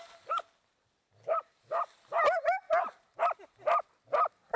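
Hunting laika barking repeatedly into a badger's burrow, baying the badger holed up inside. A couple of barks, a short pause, then rapid barking, about two to three a second.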